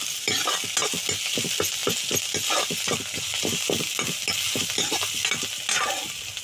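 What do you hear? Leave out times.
Onions, chillies and garlic sizzling in hot mustard oil in a kadhai, with a steel ladle scraping and knocking against the pan as it stirs.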